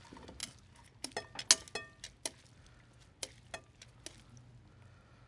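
Metal tongs and a fork clinking and scraping against glass mixing bowls as a shredded cabbage salad is tossed and pushed from one bowl into another. About ten light, scattered clicks, a few with a short glassy ring.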